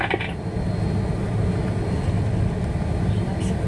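Steady low rumble inside the cabin of an Airbus A330 taxiing after landing.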